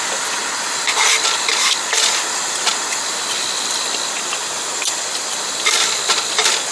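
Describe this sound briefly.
Steady hiss of a camp stove burner under a simmering hot-pot, with scattered sharp clinks of chopsticks and utensils against a metal bowl and pot while eating.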